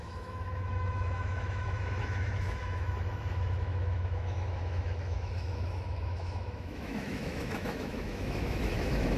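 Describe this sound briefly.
Double-stack container train passing at speed.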